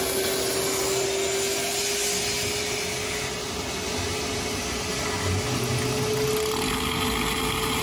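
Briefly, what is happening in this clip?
Wet/dry shop vacuum running, sucking out a clogged air-conditioner condensate drain line to clear the clog.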